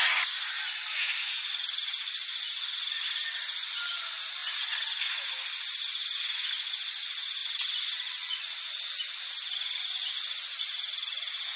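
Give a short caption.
Dusk insect chorus of crickets, a steady high trilling with a regular pulse.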